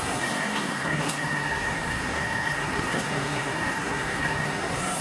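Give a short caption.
Volvo FL250 side-loader garbage truck's diesel engine running, with a steady whine from the hydraulic lift arm as it picks up and tips a wheelie bin.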